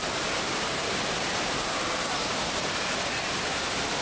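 Steady wash of ambient noise in an indoor swimming pool hall, with spectators and water blending into one unbroken hiss and faint voices in it.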